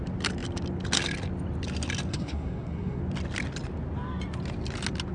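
Small diecast toy cars clicking and clattering as they are picked through by hand, with one louder clack about a second in. A steady low hum runs underneath.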